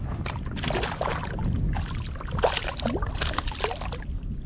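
Small trout splashing and thrashing at the water's surface on the line as it is brought in by hand, with irregular slaps and sloshes of water.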